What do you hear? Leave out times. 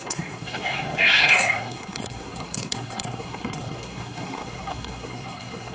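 Domestic cat meowing in annoyance at a small dog pestering it.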